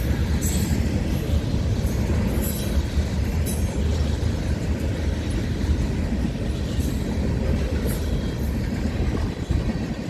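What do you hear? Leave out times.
Freight train of tank cars and covered hoppers rolling past at a grade crossing: a loud, steady low rumble of steel wheels on rail.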